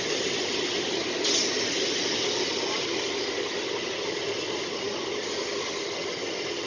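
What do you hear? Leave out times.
Electric EMU local train running past at close range: a steady rumble of wheels on the rails.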